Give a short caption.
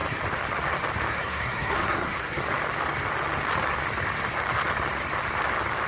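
Steady hiss of tyres on asphalt and wind while riding along the road, with a faint low hum underneath.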